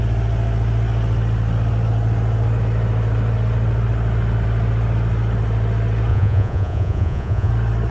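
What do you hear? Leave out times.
Jeep engine running steadily as it drives along a narrow lane, a continuous low drone heard from on board.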